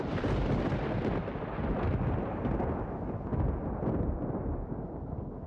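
A thunderclap that breaks out suddenly and rumbles on for several seconds, slowly fading, over heavy rain.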